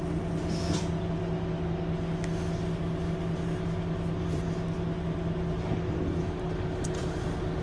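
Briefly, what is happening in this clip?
Mercedes-Benz Citaro C2 Hybrid city bus standing still and running, a steady, even hum.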